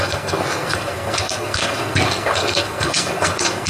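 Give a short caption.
Stone pestle pounding unpeeled garlic cloves in a stone mortar.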